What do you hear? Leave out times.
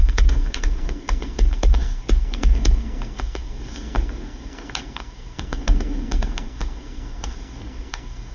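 Stylus tapping and scratching on a tablet screen while handwriting numbers and commas.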